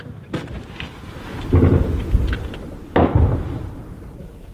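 Two distant heavy booms of combat fire about a second and a half apart; the second starts sharply and echoes away. A few faint clicks come before them.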